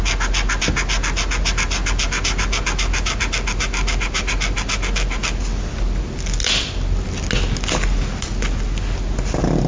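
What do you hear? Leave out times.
Stickers or tape being peeled from their backing in several long, rapid, crackling pulls.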